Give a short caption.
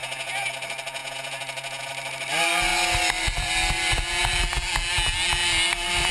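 Motocross bike engines revving at the starting gate, the pitch rising and falling.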